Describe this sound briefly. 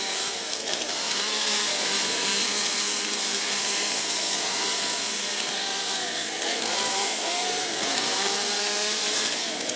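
Two-stroke gasoline chainsaw carving into a log, its engine pitch rising and falling over and over as the throttle is worked and the chain bites into the wood.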